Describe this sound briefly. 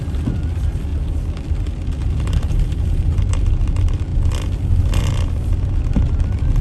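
Steady low rumble of a moving vehicle. A few faint short warbling squeaks and scattered light clicks sound over it.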